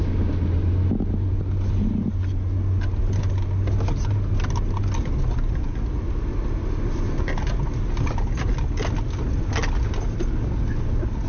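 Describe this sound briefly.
Engine and tyre noise of a 4x4 heard inside its cabin while it is driven on a rough track, with frequent rattles and clicks from the cabin.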